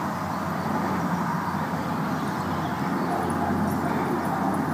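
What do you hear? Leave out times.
Outdoor woodland ambience: a steady low background rumble.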